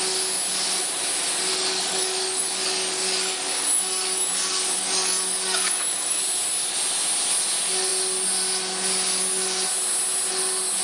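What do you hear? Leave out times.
CNC router spindle and bit cutting a door-panel pattern into a wooden board: a loud, steady high cutting noise, with a lower machine hum that keeps cutting in and out as the head moves.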